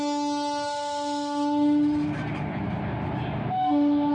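Indian Railways WAP-4 electric locomotive's horn sounding as it runs in alongside the platform: a long blast of about three seconds, a short gap filled with the rumble of the passing locomotive, then a second blast starting about three and a half seconds in.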